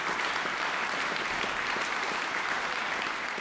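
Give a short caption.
Audience applauding in a concert hall.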